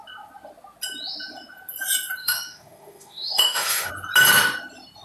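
Steel kitchen utensils clinking, with one loud ringing clink about four seconds in. A bird chirps a few short rising notes in between.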